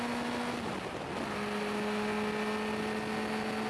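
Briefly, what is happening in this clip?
Suzuki GSR 600's inline-four engine, restricted to 25 kW, running under load while riding. The engine note holds and climbs with the revs, with three brief breaks in pitch and loudness at gear changes.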